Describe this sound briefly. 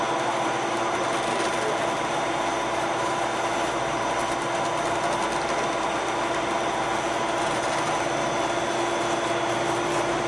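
CPP film extrusion line running: a steady, loud machine hum and whine, several constant tones over a broad hiss.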